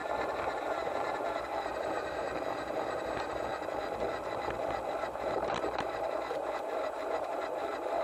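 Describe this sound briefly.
Garden-railway model locomotive running along the track, a steady mechanical running noise of its drive and wheels on the rails.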